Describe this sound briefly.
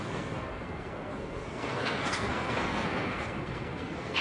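Empty covered hopper cars of a grain train rolling past on jointed rail.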